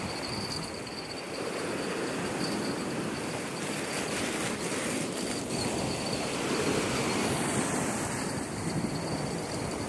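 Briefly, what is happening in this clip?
Steady wind noise on the microphone with waves washing on the shore, and a thin, steady high-pitched tone running through it.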